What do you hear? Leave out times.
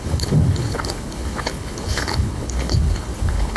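Close-miked chewing of a bite of lavash roll: soft mouth sounds with scattered small clicks.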